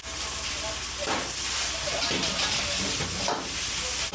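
Stir-frying in a steel wok over a gas burner: a steady sizzle and hiss over a low hum, with the metal ladle knocking and scraping against the wok about once a second.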